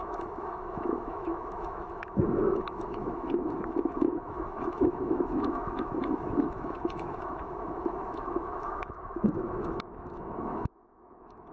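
Underwater sound picked up by a camera's microphone: a steady muffled rush with scattered crackling clicks, and a run of louder low, irregular bursts from about two to seven seconds in. Near the end the sound drops away sharply and then slowly comes back up.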